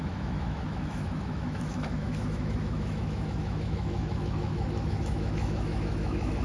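2018 Dodge Challenger SRT Hellcat's supercharged 6.2-litre HEMI V8 idling steadily, growing slightly louder over the few seconds.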